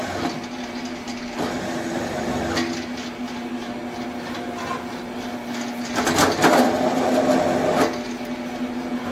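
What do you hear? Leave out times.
Drill press running steadily with a countersink bit, with bursts of cutting, scraping and clicking as it countersinks the holes in a steel vise jaw and chips are brushed away.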